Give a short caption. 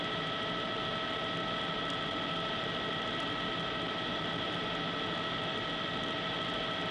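Helicopter's turbine engine and rotors running steadily in flight, heard from inside the cabin: a loud, even drone with a steady high whine over it.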